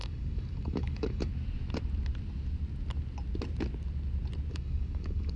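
Steady low rumble of wind on the microphone in the rain, with about a dozen irregular sharp ticks scattered through it.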